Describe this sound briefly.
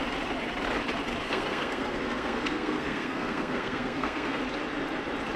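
Steady rolling noise of a mountain bike being ridden, with a few sharp clicks from the bike.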